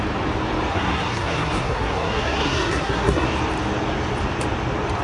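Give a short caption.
Jet airliner engines running steadily as a jet rolls along the runway: an even rumble with a faint steady hum.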